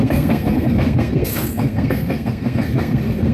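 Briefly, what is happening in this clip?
Indian Railways LHB passenger coaches rolling past at low speed, their wheels clattering steadily over the rail joints.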